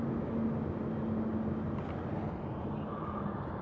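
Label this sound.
engine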